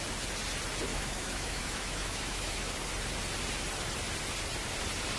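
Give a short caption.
A loud, steady hiss like radio static, even and unchanging throughout.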